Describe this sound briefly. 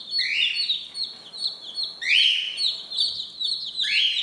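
A brooder full of Brahma chicks peeping: dense, rapid high chirps, many falling in pitch.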